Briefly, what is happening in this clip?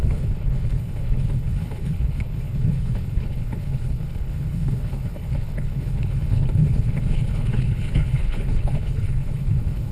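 Low, steady rumble of a Toyota Land Cruiser 80 Series driving slowly along a rough off-road trail, with a few faint ticks over it.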